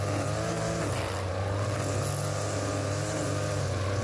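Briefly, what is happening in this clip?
Gas string trimmer engine running steadily at high throttle.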